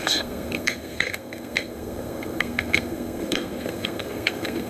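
About a dozen small, irregular clicks and taps as a screwdriver and hands work on a graphics card cooler's metal heatsink and plastic shroud, taking it apart; the sharpest come about a second in.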